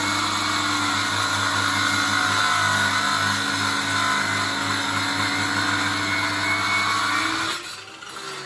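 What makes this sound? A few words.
circular saw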